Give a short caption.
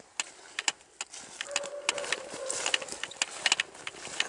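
Rapid movement through dry leaf litter and undergrowth.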